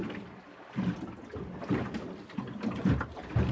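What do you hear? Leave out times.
Choppy sea water slapping and splashing irregularly against the hull of a small boat, in uneven surges.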